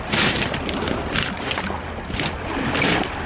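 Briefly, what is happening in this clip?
Boots crunching over beach pebbles and driftwood, with a run of sharp knocks and clatters as fishing gear and a backpack are handled and set down on the stones.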